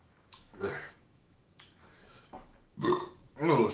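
A man burping several times, a short one about a second in and louder, longer ones near the end.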